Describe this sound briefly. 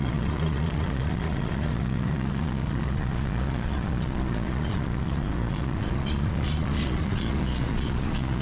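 Street traffic noise: motorbikes and other vehicles running steadily on a busy road.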